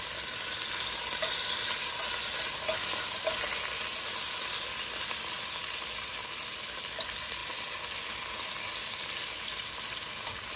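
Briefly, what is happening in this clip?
Beef short ribs searing in hot canola oil in a Dutch oven, with a steady sizzle and a few light clicks of metal tongs as the pieces are turned.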